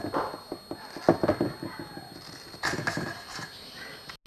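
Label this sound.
food preparation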